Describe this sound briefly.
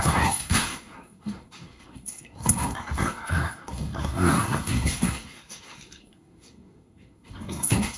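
Two dogs play-wrestling.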